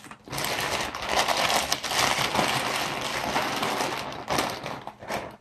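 Steady crinkling and crackling that starts just after the beginning and lasts about five seconds, ending in a few sharp clicks.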